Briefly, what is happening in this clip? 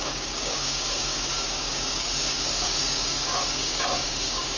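Creality Ender 3 3D printer running a print: a steady whir and hiss of its fans over a low hum, with short faint chirps from the motors as the print head moves.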